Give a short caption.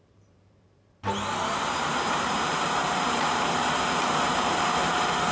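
ECOVACS DEEBOT N8+ auto-empty station emptying the docked robot vacuum's dustbin.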